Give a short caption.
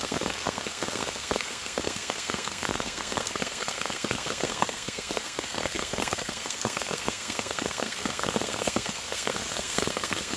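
Heavy rain falling on forest foliage and stones: a dense, steady patter of drops.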